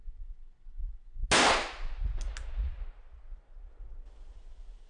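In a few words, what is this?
revolver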